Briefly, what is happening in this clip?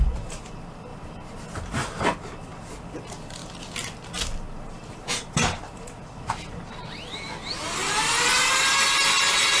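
Trading-card packs and cards handled.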